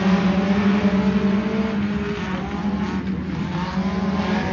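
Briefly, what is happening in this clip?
Pack of stock cars racing on a dirt oval, engines running hard at full throttle.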